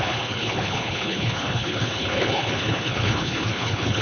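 Steady, even hiss of food cooking on the stove: onions frying in oil in a pan beside a pot of spiced water heating for rice.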